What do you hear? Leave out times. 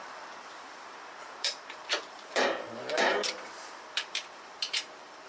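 Socket wrench on an extension clinking and clicking against the gearbox bolts as they are tightened to 65 Nm: scattered sharp metal clicks.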